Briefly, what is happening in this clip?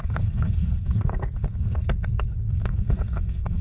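Vehicle driving fast over a rough dirt road, heard from inside the cab: a steady low rumble from tyres and engine, with constant knocks and rattles from the bumpy ground.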